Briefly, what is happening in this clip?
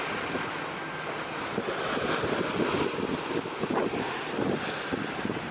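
Wind buffeting the microphone over the rushing wash of sea water along a moving boat's hull, rising and falling in gusts.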